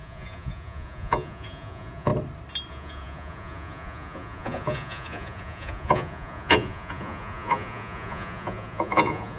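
Scattered light metallic clicks and clinks from a metal cane bolt and its bracket being handled and shifted against a wooden gate post, with quiet between them.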